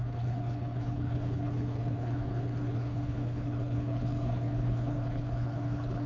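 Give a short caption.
Refrigerated drink vending machine humming steadily.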